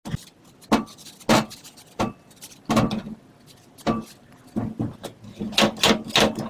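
Knife cutting peeled green melon into small chunks: irregular taps and clicks of the blade against the wooden cutting board and plate, coming in quick succession near the end.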